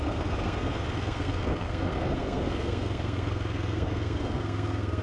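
Royal Enfield Himalayan 450 single-cylinder engine running steadily at an even speed.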